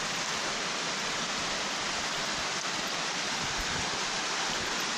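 Steady rushing of a river running beside the path.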